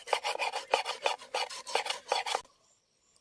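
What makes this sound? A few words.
knife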